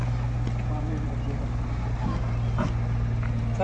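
Small Tata CNG pickup truck's engine idling with a steady low drone, with faint voices over it.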